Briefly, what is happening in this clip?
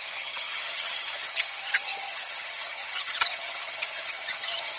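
Scattered light clicks and clinks of hands working on a bare 3.6L V6 engine's fittings and wiring, over a steady hiss.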